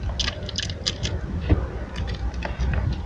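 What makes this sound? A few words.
packing tape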